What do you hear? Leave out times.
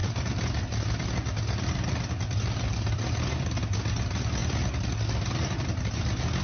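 Fresh 959 Pat Musi Racing big-block engine in a Pro Mod drag car running on its first start-up, idling steadily and loudly throughout.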